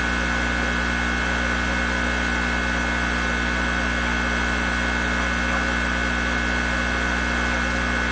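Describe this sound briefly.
Steady electrical hum with a buzzy edge and a thin high whine above it, never changing in level or pitch.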